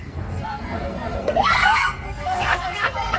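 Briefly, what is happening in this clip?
Several people's voices chattering on a street.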